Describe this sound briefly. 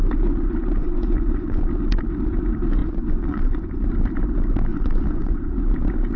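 Steady wind noise on the microphone of a camera on a moving mountain bike, with tyres rolling over a dirt track and short rattles from the bike over bumps.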